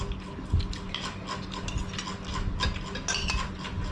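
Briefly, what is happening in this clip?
Metal spoons clicking and scraping against plates, a bowl and a metal tray, with chewing, as a meal is eaten. A steady electrical hum runs underneath.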